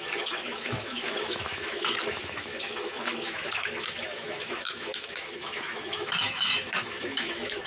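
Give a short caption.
Wet eating sounds from cooked crab: sucking, slurping and chewing on the shell pieces.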